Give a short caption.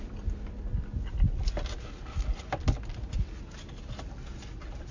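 A person chewing a mouthful of bacon burger, with scattered small clicks and rustles.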